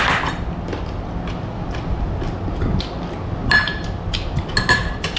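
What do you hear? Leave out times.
Spoons clinking and tapping against porcelain bowls and glass at a meal: scattered sharp clinks, some ringing briefly, over a steady low hum.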